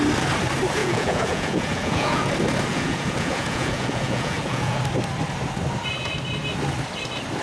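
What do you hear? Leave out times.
Honda motorcycle engine running steadily while riding along a dirt road, heard from the rider's seat with road and wind noise.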